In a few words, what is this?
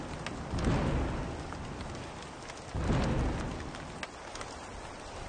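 rain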